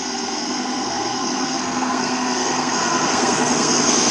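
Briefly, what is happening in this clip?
Radio-controlled scale Scania tipper truck driving past, its onboard sound module playing a simulated diesel engine note.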